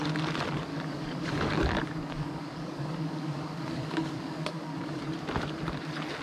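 A swarm of giant honey bees buzzing steadily around their open comb. Rustling and a few sharp knocks from handling cut through the hum, the loudest about one and a half seconds in.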